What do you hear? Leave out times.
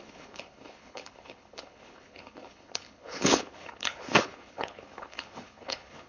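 Someone biting into and chewing a flaky puff-pastry tiramisu pie, with crisp crackles and crunches throughout.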